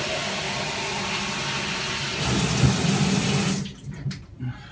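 Water poured into the drum of a front-load washer, about a quart at a time: a steady splashing rush that stops abruptly about three and a half seconds in, followed by a few faint knocks.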